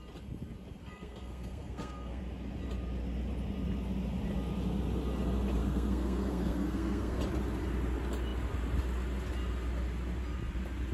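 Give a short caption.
Steam locomotive whistle sounding several notes at once. It blows a long blast, a brief toot.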